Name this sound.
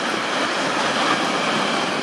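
freight train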